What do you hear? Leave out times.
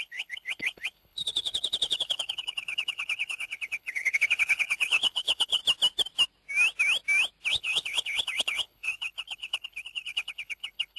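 Bird calling in bouts of rapid chattering trills.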